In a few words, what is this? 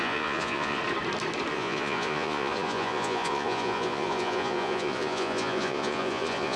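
model train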